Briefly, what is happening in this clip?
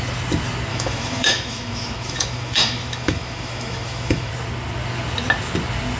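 Hands with long fingernails pressing and stretching a thin sheet of dough on a plastic-covered table, giving scattered light clicks and taps.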